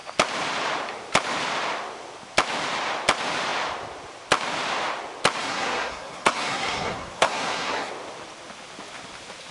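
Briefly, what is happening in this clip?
Rifle fired in quick succession.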